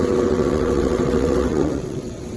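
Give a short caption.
Two-head CNC pattern sewing machine stitching leather.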